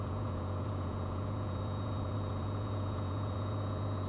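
Cessna 182 Skylane's piston engine and propeller droning steadily inside the cabin, with a strong low hum.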